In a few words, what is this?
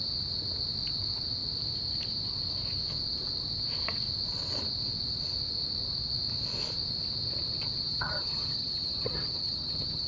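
insects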